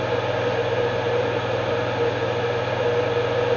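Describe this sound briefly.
Water-cooled 2.2 kW CNC spindle driven by a Huanyang VFD, running at a low commanded speed of 1000 RPM (16.66 Hz): a steady hum with a thin high whine over it.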